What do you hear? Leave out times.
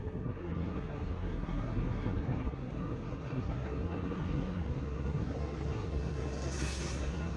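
Triumph Sprint ST 1050's three-cylinder engine running steadily as the motorcycle rides along.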